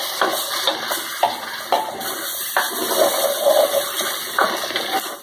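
Rice and tomato purée sizzling as they fry in an earthenware clay pot, stirred with a spoon that knocks and scrapes against the pot several times.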